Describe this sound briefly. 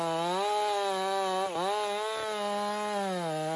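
Two-stroke chainsaw with a 28-inch bar cutting into the trunk of a large conifer during felling. The throttle is blipped up and down in quick revs.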